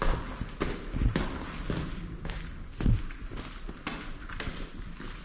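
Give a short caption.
Steady footsteps walking along the floor of a salt-mine tunnel, with a few louder knocks among them and faint voices in the background.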